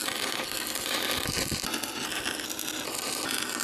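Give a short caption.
Stick (arc) welder crackling steadily while welding steel inside a truck wheel.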